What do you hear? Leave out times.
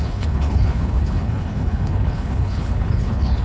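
A raccoon chewing and crunching nuts held in its paws, heard as a scatter of short sharp clicks, over a steady low rumble. Faint short high chirps come now and then.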